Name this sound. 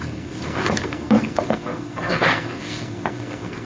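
plastic toys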